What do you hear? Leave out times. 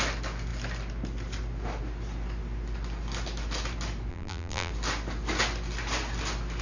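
Brown kraft packing paper crinkling and rustling in irregular bursts as two cats pounce on it and scramble through it, with a handful of much louder crackles among softer rustles.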